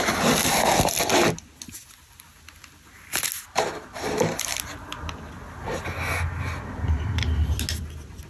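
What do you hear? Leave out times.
Cardboard eyeglasses box and its packaging being handled.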